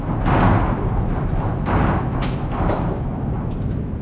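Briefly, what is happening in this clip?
Irregular clunks, scrapes and sharp clicks of tools and parts being handled while working on the car.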